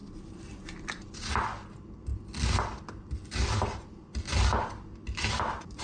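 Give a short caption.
Kitchen knife slicing a red onion on a wooden cutting board, each cut ending in a knock of the blade on the wood.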